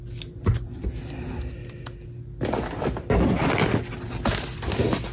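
Paper mailer and bubble wrap crinkling and rustling as a package is pulled from a cardboard box. It starts a little under two and a half seconds in, after a quiet stretch with a single click.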